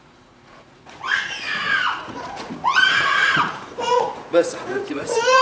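A feverish infant crying in repeated high-pitched wails, starting about a second in and growing more insistent towards the end.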